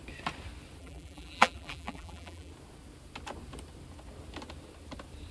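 Netbook's plastic bottom cover being pressed into place and a small screwdriver turning a screw into it: scattered light clicks and ticks, with one sharp click about one and a half seconds in.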